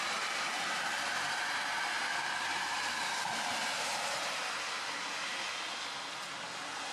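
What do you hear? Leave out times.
Rain falling, with the tyre hiss of a vehicle passing on the wet road.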